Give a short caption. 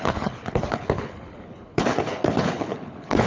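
Fireworks display: shells launching and bursting in rapid, irregular volleys of sharp bangs, with a couple of short lulls.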